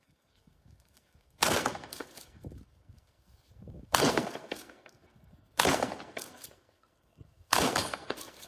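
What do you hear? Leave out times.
12-gauge competition shotgun firing on a practical shooting stage.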